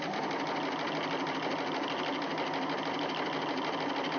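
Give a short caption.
Electric domestic sewing machine stitching a side seam through cotton fabric.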